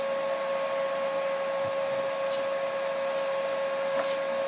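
Pakoras deep-frying in hot oil in a wok, a steady sizzle, over the constant hum of the electric cooktop. A wire spider strainer clinks against the pan once about four seconds in.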